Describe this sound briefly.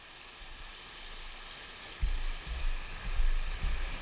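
River water rushing and splashing around a kayak running a shallow riffle.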